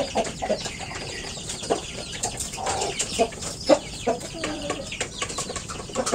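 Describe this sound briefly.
Roosters clucking softly in a pen.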